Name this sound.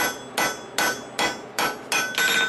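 hammer on anvil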